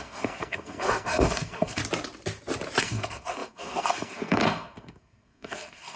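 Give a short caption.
A cardboard shipping box being opened by hand. A small handheld box cutter slices along the packing tape and the tape tears, with irregular taps and knocks on the cardboard.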